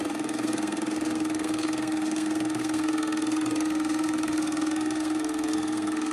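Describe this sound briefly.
Film projector running with a steady mechanical hum and whir.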